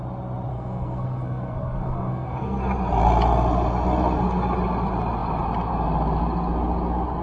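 John Deere 6420 tractor's diesel engine running steadily. It gets louder about two and a half seconds in as the tractor comes close, then stays at that level.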